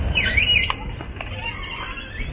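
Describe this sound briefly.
Glass entrance door passing on its hinges or pivot.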